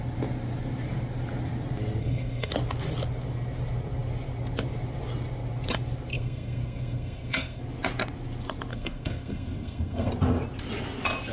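Steady low hum of a restaurant dining room, with several sharp, separate clicks and taps scattered through it.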